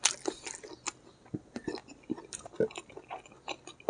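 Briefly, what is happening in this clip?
A person chewing a mouthful of rice and spicy stir-fried squid close to the microphone: irregular chewing, smacking and mouth clicks.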